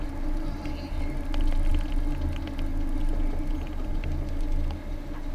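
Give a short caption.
Car driving in town traffic, heard from inside the cabin.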